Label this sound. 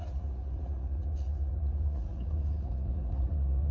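car engine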